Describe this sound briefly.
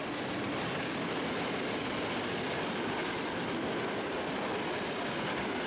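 Freight train of hopper wagons rolling past close by at speed, a steady rumble of steel wheels on jointed rail.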